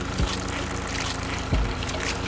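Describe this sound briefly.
Steady running of a small engine-like motor, a low hum with scattered knocks, with liquid pouring and splashing into a small metal bucket.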